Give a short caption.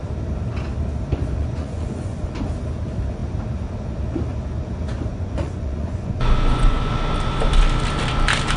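Cardboard box and plastic packing being handled while unboxing: rustling, crinkling and crackling.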